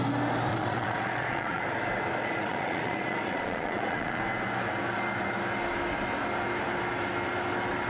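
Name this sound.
carpet extractor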